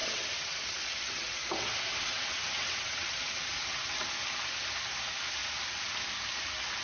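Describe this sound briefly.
Yardlong beans and ground pork sizzling as they are stir-fried in a metal wok.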